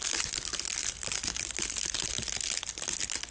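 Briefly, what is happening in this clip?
Snowstorm ambience.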